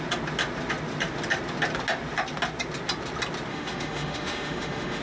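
A steady low mechanical drone, with a run of light, irregular clicks and ticks over the first three seconds or so.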